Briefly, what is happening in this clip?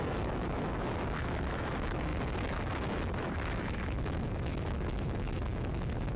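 Loud, steady rushing noise of a moving car, wind and road noise overloading the microphone; it cuts in suddenly.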